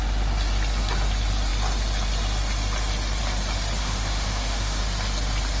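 Potato strips deep-frying in hot oil in a wok, a steady sizzling and bubbling, with a few light clicks of the stirring utensil against the pan. Under it runs a steady low hum.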